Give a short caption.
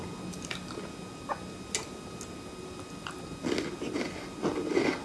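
Close-up chewing of crisp round crackers sandwiched with guava jam.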